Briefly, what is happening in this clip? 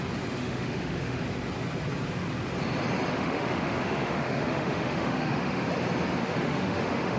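Mazak E-1550V/10 five-axis machining center running: a loud, steady mechanical hum and rush with a faint high whine at times.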